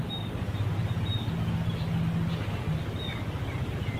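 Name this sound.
ambience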